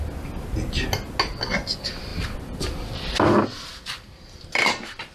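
Glass jars and kitchen utensils knocking and clinking as they are handled, a few sharp clinks, with the loudest about three seconds in and another about four and a half seconds in.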